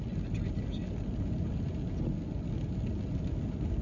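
Steady low rumble of a car driving on a wet street, heard from inside the cabin.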